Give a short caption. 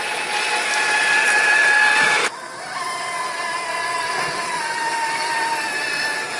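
Axial SCX6 1/6-scale RC crawler's electric motor and drivetrain gears whining as it crawls over rocky ground, growing louder.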